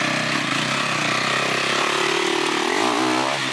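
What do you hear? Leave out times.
Off-road dirt bike engines on a trail.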